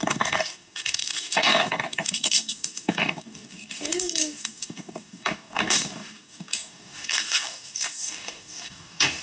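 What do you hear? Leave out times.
Kitchen handling sounds: a long run of separate sharp clinks, taps and scrapes of utensils against a plate and a frying pan, spaced irregularly.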